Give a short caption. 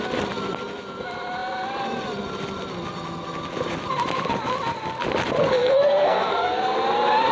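Homemade electric bike's brushless motor, driven by a Hobbywing Platinum 200A speed controller, whining as the bike is ridden.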